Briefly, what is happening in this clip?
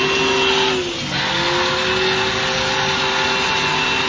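Dyson cordless stick vacuum running with a steady whine.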